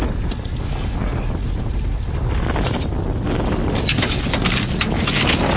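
Wind buffeting the microphone on a small open boat at sea, a loud steady rumble. From about three and a half seconds in, a quick run of short taps and knocks sits on top of it.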